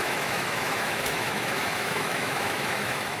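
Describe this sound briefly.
A few sharp clicks.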